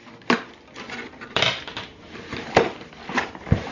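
Packaging and small items being handled and set down: about five sharp knocks and clatters, with a short rustle of packaging about one and a half seconds in.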